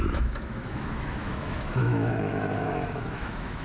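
A man sighs heavily, then about two seconds in lets out a steady, low groan lasting about a second and a half.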